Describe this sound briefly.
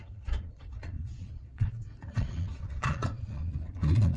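Hands handling a replacement refrigerator compressor and its wiring.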